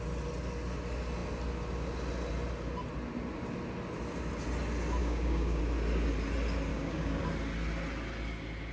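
Steady low rumble of a Honda City ZX idling, heard inside the car's cabin, swelling slightly about halfway through.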